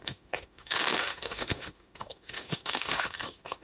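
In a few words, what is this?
foil wrapper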